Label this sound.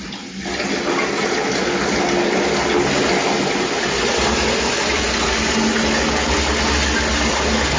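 buzzer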